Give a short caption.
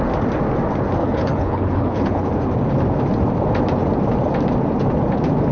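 Wood fire burning in a fireplace: a steady low rush of flames with frequent sharp crackles and pops from the burning logs scattered throughout.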